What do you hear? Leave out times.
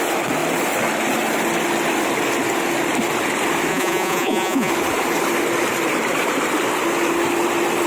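Shallow river water running over rocks.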